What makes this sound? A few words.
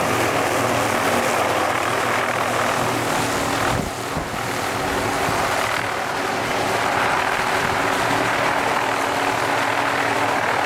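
helicopter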